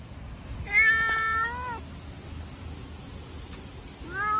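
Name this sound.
cat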